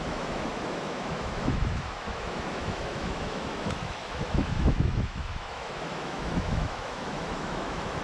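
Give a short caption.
Wind buffeting the camera microphone in irregular gusts, over the steady wash of surf breaking on the beach.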